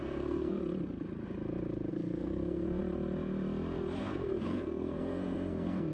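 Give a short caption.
Dirt bike engine running hard and revving up and down continuously as the bike is ridden along a rough forest single-track trail.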